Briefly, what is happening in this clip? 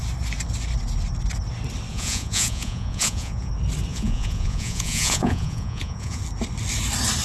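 Scattered clicks and light knocks of refrigeration tubing and sheet-metal parts being handled at a wine cooler's compressor, over a steady low rumble.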